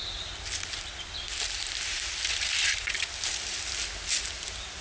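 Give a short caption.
Sticks and dry leaf litter rustling and crackling as long branches are handled and leaned into a shelter frame, with footsteps on the leaf-covered floor.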